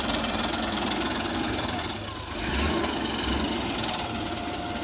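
Hitachi UH04D wheeled excavator's diesel engine running while it works, dipping briefly in the middle and picking up again. A faint steady whine joins near the end.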